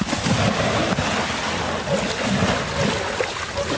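A man plunging into deep, muddy floodwater with a splash, then the water churning and sloshing around him as he wades and swims.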